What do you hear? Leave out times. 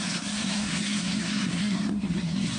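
Fireworks display going off.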